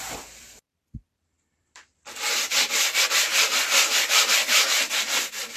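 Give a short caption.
A sanding sponge is rubbed by hand over a plywood speaker cabinet in quick back-and-forth strokes, a steady abrasive scratching.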